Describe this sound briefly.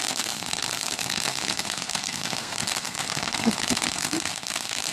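Small ground fountain firework spraying sparks, with a dense, rapid crackle over a steady hiss.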